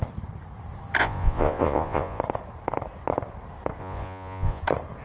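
Aerial fireworks going off: a quick run of sharp bangs and pops, about a dozen, most of them packed between one and four seconds in, with a last loud bang near the end.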